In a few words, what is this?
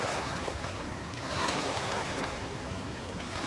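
water waves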